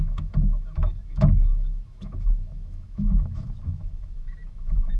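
Small fishing boat on the water: a loud, uneven low rumble with several sharp knocks, the strongest about one and a half seconds in and again near the end.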